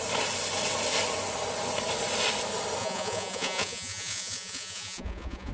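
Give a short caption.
Carbon air arc gouging on the steel skin of an excavator bucket.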